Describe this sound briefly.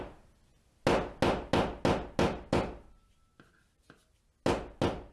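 Butt of a Hyde putty knife tapping a lag bolt head in drywall.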